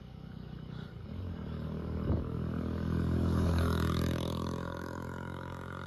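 A motor vehicle passes on the road: its engine grows louder, is loudest about four seconds in, then fades as it goes by. A short knock is heard just after two seconds in.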